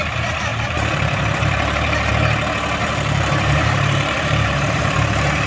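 Diesel engines of three tractors (an Eicher 380, a Powertrac Euro 47 and a John Deere 5105) running together as they work the field, a steady low engine drone that grows a little louder about a second in.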